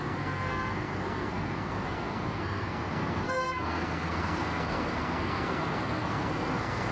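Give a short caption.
Tractor engines running as a line of tractors drives past.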